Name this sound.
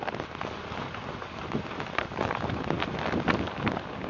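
bicycle tyres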